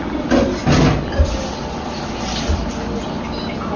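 A few sharp knocks and a clatter of kitchen things being handled, the loudest about a second in, followed by a soft hiss.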